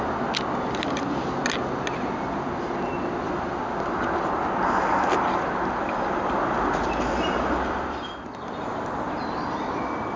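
Southern electric multiple-unit train running away down the line, a steady rumble of wheels on rail, with a few sharp clicks about a half to one and a half seconds in.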